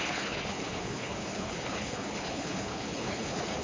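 Steady hiss of a TIG welding arc laying the capping pass on a 2-inch stainless steel pipe joint, with a low steady hum underneath.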